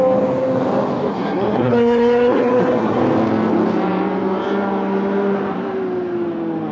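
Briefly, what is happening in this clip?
Cosworth GAA 3.4-litre DOHC V6 engines of Ford Capri RS 3100 Group 2 race cars going by one after another at racing speed.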